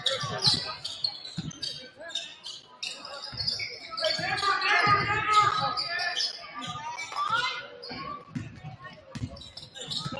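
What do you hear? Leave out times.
A basketball being dribbled on a hardwood gym floor during live play, a string of sharp bounces, with shouted voices from the court and stands echoing in the large gym.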